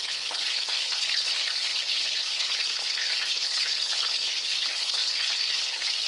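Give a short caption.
Pieces of fish deep-frying in hot oil in a wok: a steady, loud sizzle.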